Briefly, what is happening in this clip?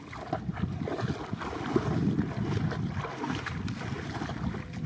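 Splashing of legs wading through shin-deep floodwater, the water sloshing with each step.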